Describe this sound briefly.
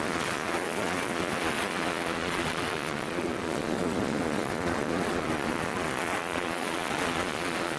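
Small Mediterranean waves washing onto the shore.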